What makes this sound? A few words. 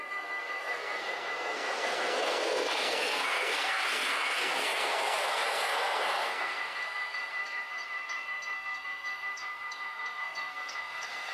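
train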